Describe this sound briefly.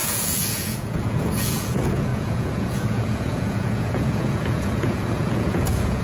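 Mack LR rear-loader garbage truck's diesel engine running steadily.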